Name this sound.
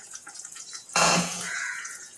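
simmering curry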